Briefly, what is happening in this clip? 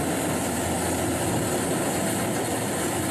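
Kubota DC-93 rice combine harvester running under load, its diesel engine, threshing gear and crawler tracks making a steady mechanical din as it works through sticky paddy mud.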